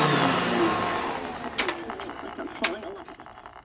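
Old radio blaring loud static with a distorted voice in it, fading over the first couple of seconds, with two sharp clicks, and then settling to a faint steady hiss and hum.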